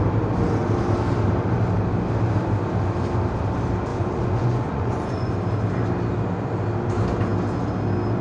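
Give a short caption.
Hong Kong MTR M-Train carriage interior as the train runs and comes to a stop, with a steady low hum of the motors and running gear.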